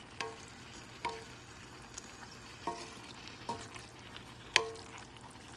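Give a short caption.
Ground meat and pasta sizzling in a metal pan as a spoon stirs them. The spoon knocks against the pan about a dozen times at uneven intervals, and each knock gives a brief ringing tone.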